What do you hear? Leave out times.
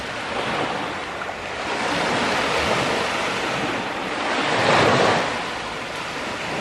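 Small lake waves washing up over a pebble beach.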